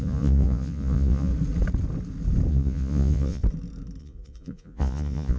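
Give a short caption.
29er mountain bike (Specialized Stumpjumper) riding fast down a dirt singletrack covered in dry leaves, heard close to the front wheel: tyres crunching through the leaves and the bike rattling over bumps.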